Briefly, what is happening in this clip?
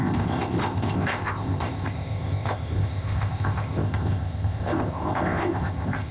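JCB 380 tracked excavator's diesel engine running steadily under load with a low drone while it carries a heavy marble block in its bucket.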